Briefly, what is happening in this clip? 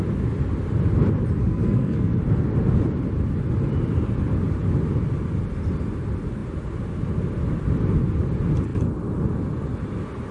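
Jet airliner engines, a steady low rumble.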